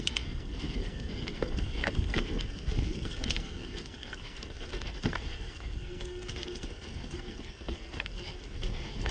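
Mountain bike rolling down a rough, rocky dirt trail, heard from on the bike: a steady low rumble of tyres and wind on the microphone, with frequent sharp clicks and rattles as the bike jolts over stones and roots.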